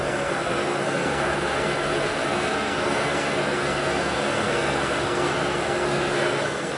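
Steady droning hum of running machinery, with a constant low tone and a constant mid tone over an even background noise.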